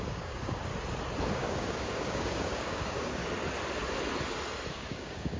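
Small waves breaking and washing up on a sandy beach, with wind rumbling on the microphone. The wind noise grows louder about five seconds in.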